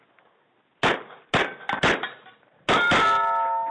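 Rapid gunshots in a timed shooting stage, about four quick shots in the first half, then a louder, longer blast about three seconds in. Steel plate targets ring after the hits, with a sustained metallic ringing near the end.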